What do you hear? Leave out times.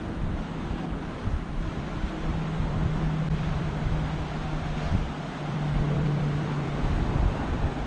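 Wind buffeting the microphone over the wash of ocean surf.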